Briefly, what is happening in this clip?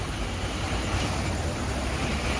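Steady road traffic: vans and cars driving past.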